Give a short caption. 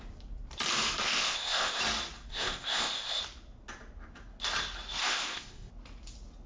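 Cordless DeWalt driver running in two bursts.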